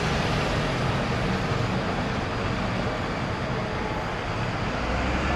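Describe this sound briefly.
City street traffic with diesel bus and other vehicle engines running.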